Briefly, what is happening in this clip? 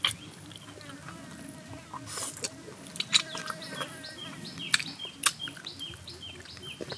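Chewing and lip-smacking of people eating boiled beef tail by hand, heard as many short sharp clicks.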